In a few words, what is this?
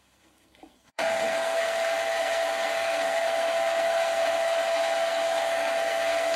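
lathe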